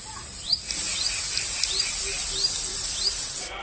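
Wheat-flour gulab jamun balls sizzling as they fry in hot ghee in an iron kadhai, a steady hiss that grows fuller about a second in. A bird calls over it with short rising chirps, repeated about every half second.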